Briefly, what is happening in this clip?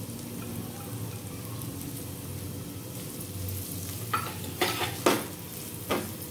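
Chopped onions frying in hot oil in a nonstick kadhai with a steady sizzle while a spatula stirs them.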